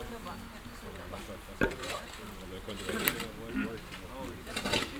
grube louise, digging a hole and conversations